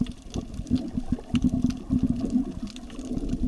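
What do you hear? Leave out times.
Muffled underwater water noise picked up through a camera's underwater housing: a continuous low rumble with irregular surges.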